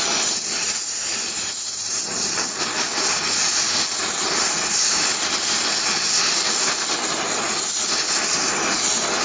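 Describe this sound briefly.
Oxy-acetylene torch flame hissing steadily as it is played over a gravity mold to melt silver for an ingot.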